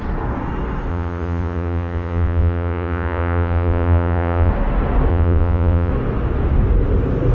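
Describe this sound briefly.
City traffic noise: a steady low rumble of road traffic with vehicles passing now and then.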